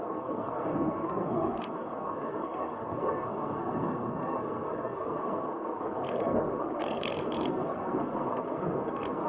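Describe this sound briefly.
Steady rolling and wind noise from riding along a paved street.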